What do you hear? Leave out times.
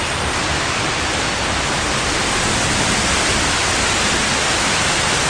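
Wind blowing through a reed bed.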